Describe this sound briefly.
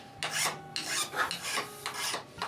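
A small hand file rasps in separate short strokes on the wooden handle of a Stanley No. 1 hand plane.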